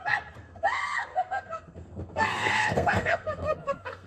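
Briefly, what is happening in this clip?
A woman shrieking and laughing in short repeated bursts while riding down a long metal slide.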